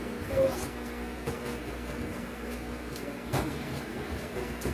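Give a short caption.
Close-up eating sounds: noodles slurped and chewed, with a few sharp clicks of wooden chopsticks against the plate, over a steady low hum.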